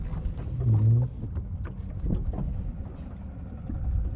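Small boat at sea: a steady low rumble with water sloshing against the hull. A short, loud grunt-like voice sound comes about a second in.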